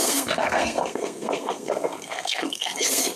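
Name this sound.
noodle slurping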